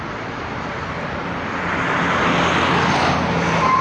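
Road traffic passing close: the engine and tyre noise swells as a car and then a small truck go by, loudest about three seconds in. A brief high tone sounds near the end.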